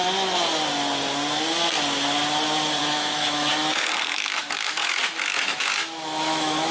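Cordless drill driving screws through thatch rails: a steady motor whine that dips and rises slightly. About four seconds in there is a loud harsh burst and a few short bursts, and the whine comes back near the end.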